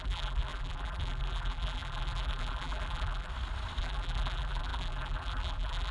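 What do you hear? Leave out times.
Motorcycle cruising at a steady road speed: engine and tyre noise under constant wind rush on the camera microphone.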